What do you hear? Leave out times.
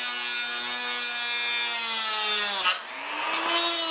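Dremel rotary tool with a cut-off wheel grinding off the protruding tips of steel drywall screws.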